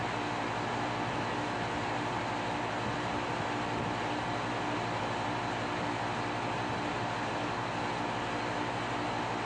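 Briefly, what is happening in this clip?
2001 Carrier 5-ton air conditioner running steadily: a constant hum with a few held tones over an even, airy fan noise.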